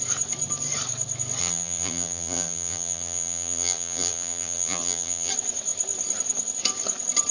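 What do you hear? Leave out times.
Crickets chirping in a steady, fast-pulsing high trill, with scattered pops and crackles from a curry sizzling in a kadai as its last liquid cooks off.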